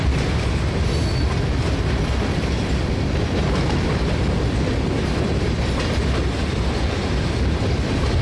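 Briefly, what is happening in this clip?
Norfolk Southern covered hopper cars rolling past at steady speed: a continuous, even noise of steel wheels on the rails.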